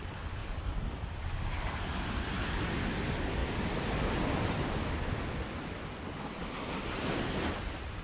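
Small ocean waves breaking and foam washing up the sand at the shoreline, with wind buffeting the microphone. The wash swells a couple of seconds in and again shortly before the end.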